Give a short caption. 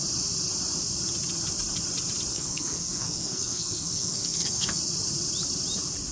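Steady, high-pitched chorus of forest insects, a continuous shrill drone that holds unbroken throughout.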